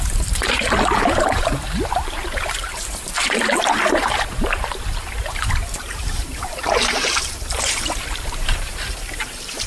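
Canoe paddle strokes: the blade swishing and splashing through the water with dripping in between, a stroke about every three seconds.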